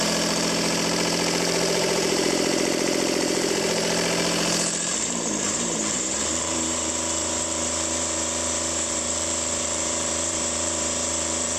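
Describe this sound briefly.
Mitsubishi K3D three-cylinder diesel engine running out of its vehicle.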